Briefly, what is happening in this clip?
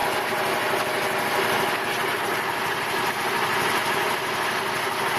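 Quincy QR 325 belt-driven air compressor running steadily under full load, its old 1725 RPM GE electric motor drawing about 24 amps per leg, with a constant mechanical hum and clatter.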